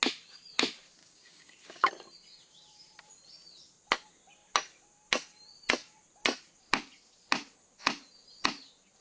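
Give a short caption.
Steel hammer head striking the tops of wooden stakes to drive them into sandy ground.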